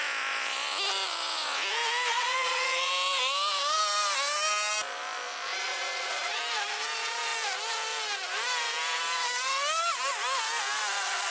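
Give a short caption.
Gas string trimmer's small two-stroke engine running and cutting grass, its pitch rising and falling as the throttle is squeezed and eased.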